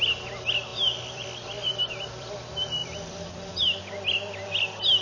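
Birds calling with quick, sharp downward-sweeping chirps, repeated throughout, over a steady low hum and a wavering insect-like drone.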